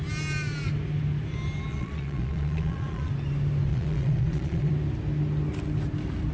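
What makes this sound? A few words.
crow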